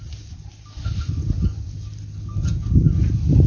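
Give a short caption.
Cattle mooing.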